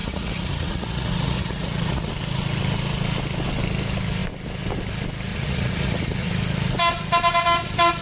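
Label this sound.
bus horn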